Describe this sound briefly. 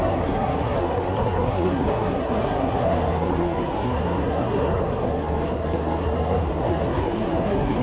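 Steady rumble of a car driving along a winding road, picked up by a camera on its bonnet.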